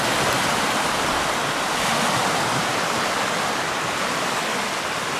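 Wind and small wind-driven waves washing onto a stony lakeshore, heard as a steady rushing hiss.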